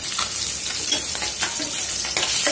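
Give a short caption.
Wooden spatula stirring a frying masala in a metal pot, knocking against the pot now and then over a light sizzle.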